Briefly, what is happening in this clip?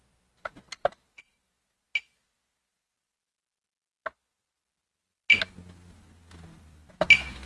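Scattered light clicks and taps of multimeter probe tips touching test points on a laptop motherboard, many with a short high chirp, while a short to ground is being traced.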